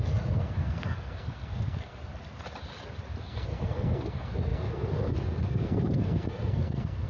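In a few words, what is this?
wind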